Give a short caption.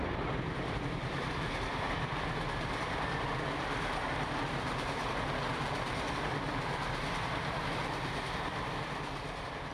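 NOHAB M61 diesel-electric locomotive, with its two-stroke EMD V16 engine, running past under power with a train of passenger coaches.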